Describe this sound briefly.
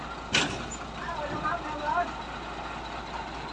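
Crane truck's engine running steadily while its boom crane hoists a boat hull on straps.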